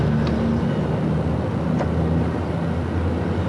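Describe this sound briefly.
MG Midget convertible's small four-cylinder engine idling steadily, with a few faint ticks over it.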